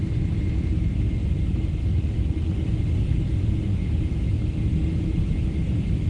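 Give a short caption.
Steady low rumble of engine and airflow noise inside the cabin of a Boeing 777 with GE90 engines on final approach, heard from a window seat beside the engine.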